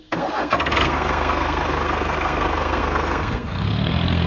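Tractor engine running steadily with an even low pulsing. It cuts in just after the start and takes on a lower, more clearly pitched note past three and a half seconds.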